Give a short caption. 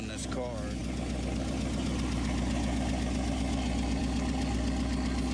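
Chevrolet Corvette C4's V8 engine idling steadily.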